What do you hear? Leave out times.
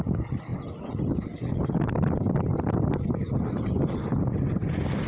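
Wind rushing over the microphone of a phone riding on a moving bicycle: a loud, steady, buffeting rumble that hardly changes all through.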